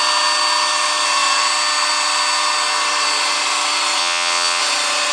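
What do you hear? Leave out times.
Wood King FB 20 band sawmill running steadily, its band blade cutting lengthwise through a timber log: a constant whine of steady tones over a sawing hiss.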